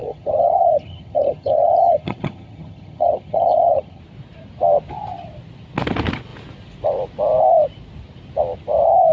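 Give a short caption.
Spotted dove cooing in repeated rounded phrases.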